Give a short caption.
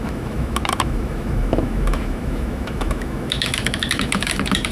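Typing on a TrainingWheels40 40% mechanical keyboard fitted with unlubricated (dry) Zykos switches and Cherry-profile keycaps.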